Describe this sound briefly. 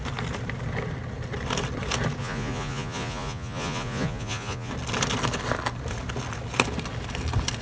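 Shredded newspaper bedding rustling and crinkling as an African soft-furred rat shifts about in its nest over its young, with irregular small crackles and ticks.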